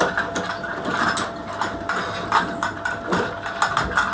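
Steel band of a heavy-duty band clamp being pulled out and handled, with a run of irregular metallic clicks and rattles.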